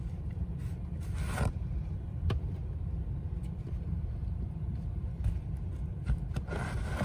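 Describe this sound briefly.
A screwdriver punching through and scraping in foil-faced fiberglass duct board, a few short crunches and scrapes.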